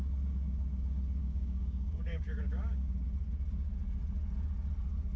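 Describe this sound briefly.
Cammed 5.3 L LS V8 with a BTR Stage 4 truck cam, heard from inside the cab while the truck drives. Its deep drone steps up and down in pitch several times as the revs change.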